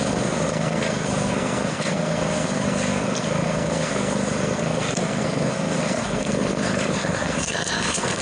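A domestic cat purring steadily and faintly while its face is stroked with a soft brush, with a small click near the end.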